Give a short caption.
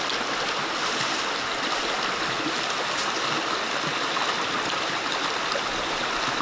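Shallow stream running over rocks: a steady rushing of water.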